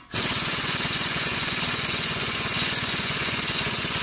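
Impact wrench hammering continuously as it drives a socket on the outer tie rod end's ball-stud nut in the tightening direction. It starts about a quarter second in with a rapid, even run of strikes.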